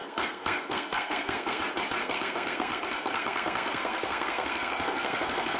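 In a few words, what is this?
wooden clappers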